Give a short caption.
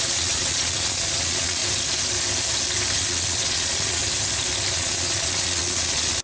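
Food deep-frying in oil in a frying pan.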